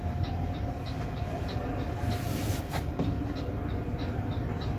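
Steady low rumble with a constant hum and a fast, even ticking, heard inside a parked coach in an exhibition hall; a single sharp knock about three seconds in.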